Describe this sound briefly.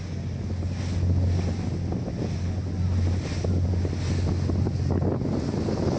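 Wind buffeting the microphone on a moving boat, over the steady low hum of the boat's engine and rushing water.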